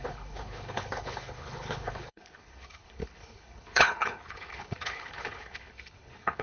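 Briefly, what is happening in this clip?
Scattered clinks and knocks of dishes and utensils being handled.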